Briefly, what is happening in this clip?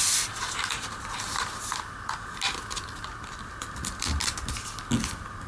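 Origami paper being handled and folded by hand: many short, crisp rustles, crinkles and taps as the sheets are creased and pressed flat.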